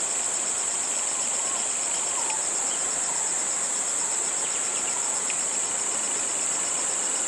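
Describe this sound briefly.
Steady, shrill chorus of insects, with short bird chirps repeating now and then over it.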